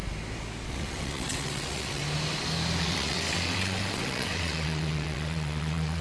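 A steady low engine drone with a slight shift in pitch about two seconds in, and a single sharp click about a second in.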